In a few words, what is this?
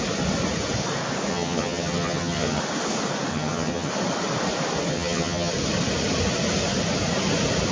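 surf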